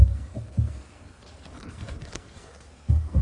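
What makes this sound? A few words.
microphone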